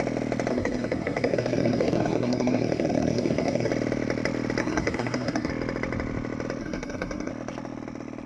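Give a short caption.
Zenoah G320 32cc two-stroke engine of a 1/5-scale KM Baja RC buggy idling steadily through a silenced side pipe.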